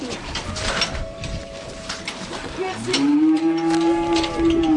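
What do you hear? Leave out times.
Cattle mooing.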